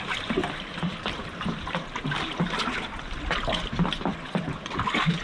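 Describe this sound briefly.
Small waves lapping and trickling among the rocks at the water's edge, a faint, irregular patter of little splashes and drips.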